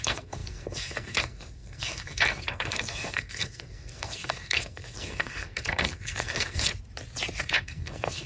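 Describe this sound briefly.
Paper pages of a CD booklet being turned and handled.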